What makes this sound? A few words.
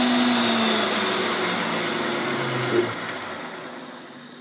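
grinder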